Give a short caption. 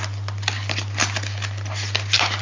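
Polymer banknotes and a plastic binder cash wallet being handled: soft rustling and small clicks.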